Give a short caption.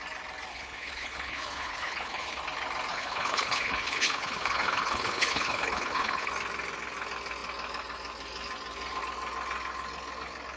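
Diesel farm tractor engine running as the tractor is driven, getting steadily louder.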